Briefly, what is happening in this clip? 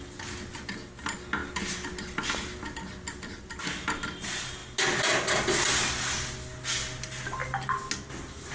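Small metallic clicks, clinks and scraping as a stripped phase wire is worked into the brass terminal of a fuse cutout base by hand.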